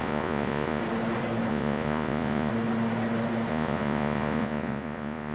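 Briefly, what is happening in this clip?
Military helicopter running on the ground with its rotors turning before lift-off.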